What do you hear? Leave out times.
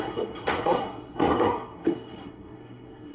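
Kitchen cupboard doors and dishes knocking and clattering in several short separate bursts, as of someone rummaging through the cabinets for a mixing bowl.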